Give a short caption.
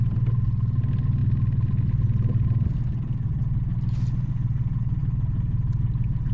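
Mercury outboard motor running steadily as the boat travels.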